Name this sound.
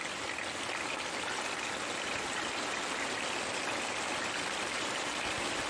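rain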